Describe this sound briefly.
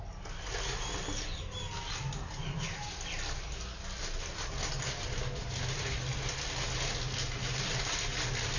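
Small household objects being handled by hand.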